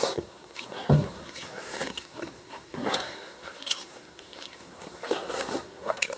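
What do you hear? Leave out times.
Close-up chewing and biting of people eating rice and egg bhurji by hand, irregular wet smacks and crunches. A faint steady hum runs underneath.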